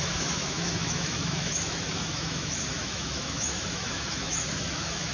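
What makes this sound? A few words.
traffic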